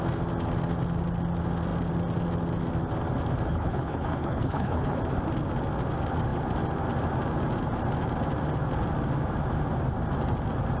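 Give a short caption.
Engine and propeller drone of a Velocity light aircraft heard inside its cockpit on final approach.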